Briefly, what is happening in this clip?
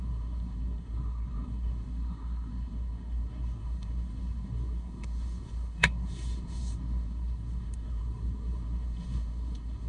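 Heavy diesel equipment running with a steady low rumble as a bulldozer crawls onto a lowboy trailer.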